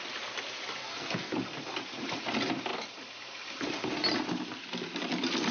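Water running from a kitchen faucet into a sink being cleared of a grease clog, with knocks and handling noises.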